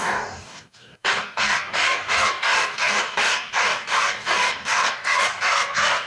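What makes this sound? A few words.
wooden spoon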